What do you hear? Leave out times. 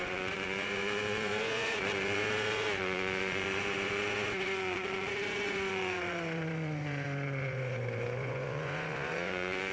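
Supermoto motorcycle engine at race pace, heard onboard: the revs repeatedly drop as it slows for corners and climb again as the throttle opens.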